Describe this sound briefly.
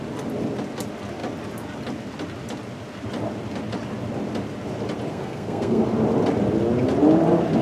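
Steady rain falling.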